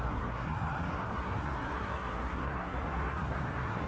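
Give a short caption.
Steady outdoor rushing noise with a deep, uneven rumble underneath.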